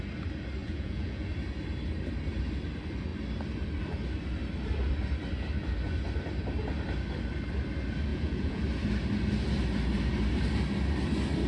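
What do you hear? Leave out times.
Freight train of covered hopper cars rolling past.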